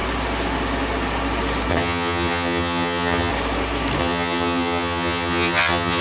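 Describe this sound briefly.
Cardboard box and paper towel being handled over a glass terrarium.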